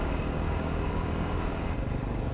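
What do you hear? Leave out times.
Motorcycle engine running as the bike rides along.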